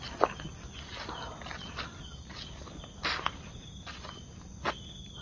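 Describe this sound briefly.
Night-time forest insects chirring in a steady high drone, with irregular crackling footsteps on dry leaf litter and a few sharper snaps on top.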